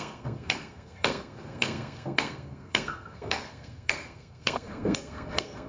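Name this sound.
hammer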